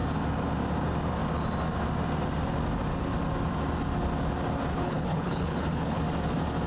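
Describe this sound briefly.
A big hydraulic tilting truck dumper running with its platform raised: a loud, steady heavy-machinery drone.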